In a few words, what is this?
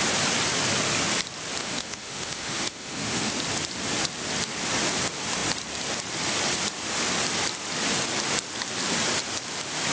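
hail storm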